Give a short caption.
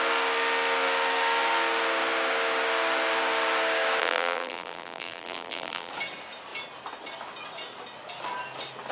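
Diesel locomotive's air horn sounding the grade-crossing signal: two long blasts, a short one and a final long one, over the steady ringing of the crossing bell. After the horn, the train's wheels clack over the rail joints as the loaded flatcars roll past.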